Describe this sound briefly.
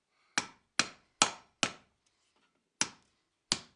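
Hand hammer striking a red-hot iron cross on an anvil, forging out its arms, each blow ringing bright and metallic.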